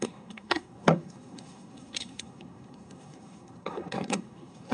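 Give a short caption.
A stuck can lid being worked at by hand: irregular clicks and knocks of metal handling.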